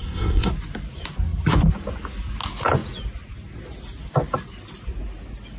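Handling sounds of needle-nose pliers pulling a sewing needle through yarn: a few short clicks and scuffs, the loudest about two and three seconds in.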